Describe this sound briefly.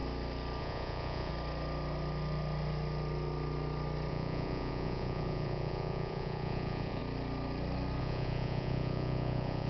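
Engine of a Lincoln Electric engine-driven portable welder running steadily.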